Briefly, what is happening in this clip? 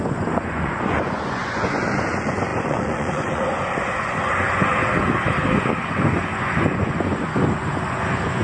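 Wind buffeting the microphone in an irregular low rumble.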